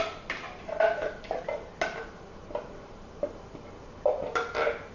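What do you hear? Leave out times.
Spatula scraping and tapping inside a metal food can as crushed tomatoes are scraped out into a stainless steel saucepan: irregular short scrapes and clinks.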